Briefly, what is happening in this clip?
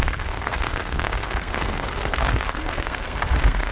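Steady rain falling and pattering on surfaces, with many individual drops ticking sharply and a low rumble underneath.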